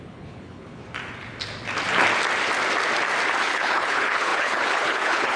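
Audience applauding: a few scattered claps, then full, steady applause from about one and a half seconds in.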